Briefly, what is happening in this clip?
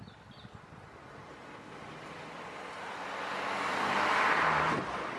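Road vehicles: engine and tyre noise with a horn tooting.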